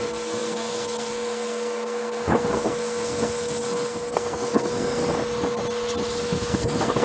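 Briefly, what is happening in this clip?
Handheld sandblaster spraying abrasive grit onto a steel wheel: a loud, continuous hiss of air and grit with uneven crackling as the nozzle works over the metal, and a steady hum underneath.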